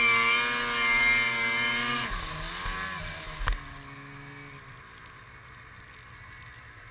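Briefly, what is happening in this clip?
Snowmobile engine on a hard hill climb: it runs at moderate revs.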